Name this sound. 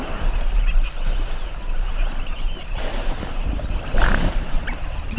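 hippo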